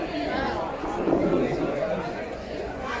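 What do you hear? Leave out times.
Crowd chatter: many people talking at once, a continuous babble of overlapping voices with no single clear speaker.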